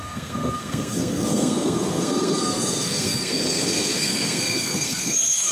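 Wheels of Habbins sliding-wall freight wagons squealing on the rails over a low rumble as a Unimog road-rail vehicle shunts them. The squeal is a steady whistle that gives way to a higher squeal about halfway through.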